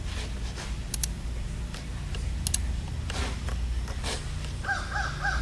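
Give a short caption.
A few sharp computer-mouse clicks over a low steady hum.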